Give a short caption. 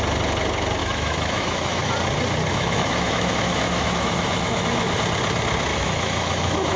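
A farm tractor's diesel engine runs steadily as the tractor works a levelling blade through loose soil.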